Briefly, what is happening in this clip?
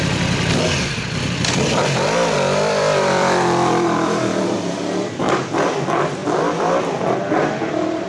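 Yamaha YZF-R1 superbike engine idling.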